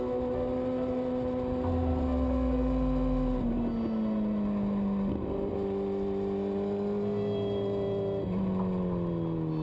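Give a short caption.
Sport motorcycle engine running at high revs under load.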